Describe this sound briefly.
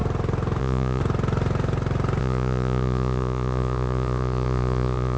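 Exhaust note of a Yamaha SR400's air-cooled single-cylinder four-stroke engine, breathing through a Goods tapered cone slip-on muffler, running steadily while the motorcycle cruises.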